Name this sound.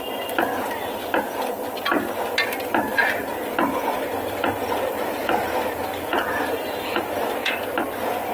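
ticking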